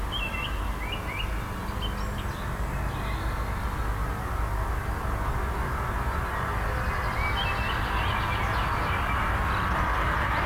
4901, Lithuania, in the tube
some tube blocking the path to the wood. I had only iOgone and Sennheiser Ambeo headset with me, so I placed ambeo mics inside the tube to reveal inner resonances
Utenos apskritis, Lietuva